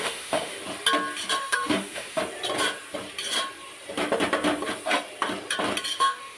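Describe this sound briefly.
Metal pots, dishes and utensils clinking and clattering irregularly, some clinks ringing briefly, over the sizzle of food frying in a pan.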